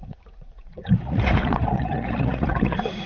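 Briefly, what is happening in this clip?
Scuba diver breathing underwater through a regulator.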